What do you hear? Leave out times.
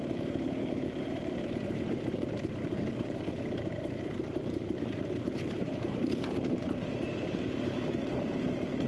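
2022 Beta Xtrainer two-stroke dirt bike engine running under constantly changing throttle on rough singletrack, with the revs rising and falling. Late on.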